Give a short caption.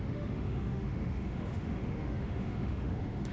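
Airliner cabin noise in flight: a steady, loud, low rumble of the jet engines and rushing airflow with a faint steady hum.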